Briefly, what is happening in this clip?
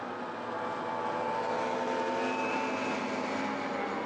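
Outboard motors of several small racing hydroplanes running at speed as they pass, a steady high engine whine of more than one motor at once.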